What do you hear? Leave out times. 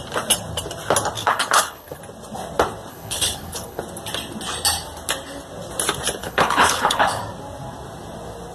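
Irregular clicks, taps and metallic clinks of an angle grinder's gear head being taken apart by hand, its small metal parts knocking together.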